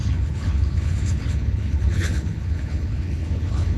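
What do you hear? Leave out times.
ALCo WDM-3D diesel locomotive sounding its twin-tone horn.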